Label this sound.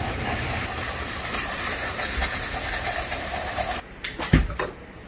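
frying eggs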